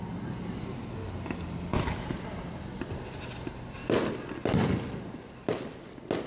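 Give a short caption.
Aerial fireworks shells bursting overhead.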